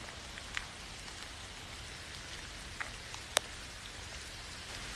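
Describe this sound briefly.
Steady rain falling, an even hiss with a low rumble beneath it, and now and then a single heavier drop striking with a sharp tap.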